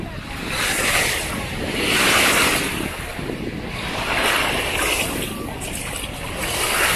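Sea waves washing in and out, swelling and fading about every two seconds, with wind rumbling on the microphone.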